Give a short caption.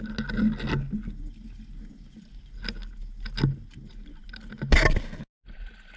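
Irregular knocks and bumps with faint water sounds, as on a small boat at sea.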